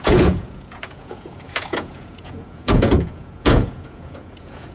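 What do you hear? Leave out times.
A cordless power tool drives in the bolts across the top of a Ford Maverick grille.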